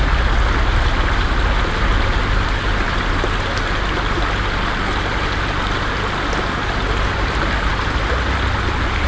At a street bridge at a stream that flows through the village. The sound of the floating low water, birds and some traffic passing the bridge.
Kautenbach, Brücke, Fluss
An einer Brücke beim Fluss, der durch das Dorf fließt. Das Geräusch von fließendem flachen Wasser, Vögel und etwas Verkehr auf der Brücke.
Kautenbach, pont, ruisseau
Sur un pont routier au-dessus d’un ruisseau qui coule à travers le village. Le son du courant, des oiseaux et le trafic qui traverse le pont.
Project - Klangraum Our - topographic field recordings, sound objects and social ambiences
Luxembourg